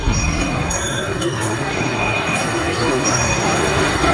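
Steady wind noise, strongest low down, with scattered high, clear ringing tones at several different pitches coming and going over it.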